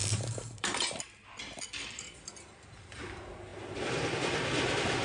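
Stick arc welding on steel pipe: a crackling arc with a low electrical hum, cutting off about half a second in. A sharp metallic clink follows about a second in, then a few lighter metal clinks, and a steady noise comes up about four seconds in.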